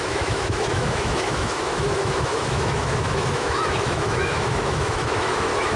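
Steady wind noise buffeting the microphone outdoors, with a low rumble. A few faint, brief sliding whistle-like tones come through about three and a half to four and a half seconds in.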